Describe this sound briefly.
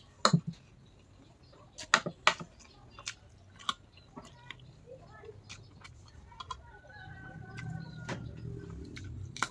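Metal fork and spoon clinking and scraping against a plate of noodles, a dozen or so sharp clicks, with chewing between them.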